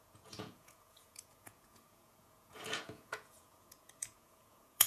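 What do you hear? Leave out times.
K'nex plastic rods and connectors clicking and snapping together as they are fitted by hand. The clicks are sparse and irregular.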